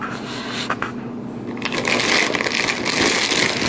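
Plastic packaging crinkling and rustling as it is handled, with a few light knocks in the first second and a dense, louder crinkle from about two seconds in.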